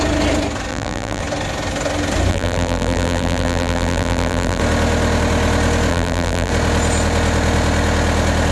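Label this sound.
forklift engine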